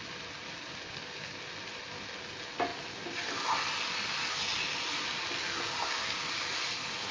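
Fenugreek leaves and potatoes sizzling in a pan. Just before two and a half seconds in, a spatula knocks against the pan; stirring follows, with a louder sizzle, scraping and occasional light clacks.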